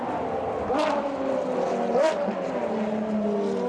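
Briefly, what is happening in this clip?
Ferrari XX-programme race cars' V12 engines driven hard around a tight circuit, the revs repeatedly climbing and falling as they shift through the gears. A few sharp cracks come between the rising runs.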